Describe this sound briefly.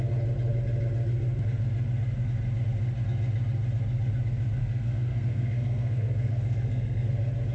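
347 stroker small-block Ford V8 of a 1966 Mustang Fastback idling steadily with a deep, even exhaust note.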